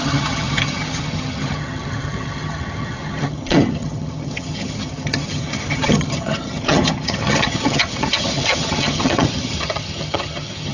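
Someone getting into a car's passenger seat: scattered knocks and rustling, a loud thud of the car door shutting about six and a half seconds in, then a run of short sharp clicks.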